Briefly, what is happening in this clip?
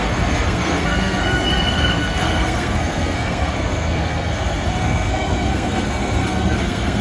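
JR Freight container train pulling out behind an EF210 electric locomotive: a steady rumble of container wagons rolling past.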